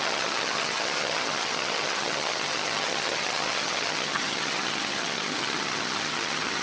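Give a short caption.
Ryūmon Falls, a large waterfall, rushing steadily in the distance, gradually fading.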